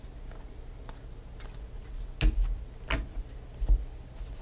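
Stiff trading cards being handled: faint soft ticks as they are shuffled, then three sharp clicks in the second half, the first the loudest, as cards are tapped and the stack is set down on the table.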